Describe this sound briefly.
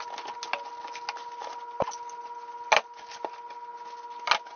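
Cardboard shipping box and plastic-wrapped parts being handled: scattered rustles, crinkles and soft knocks, with a few sharper clacks.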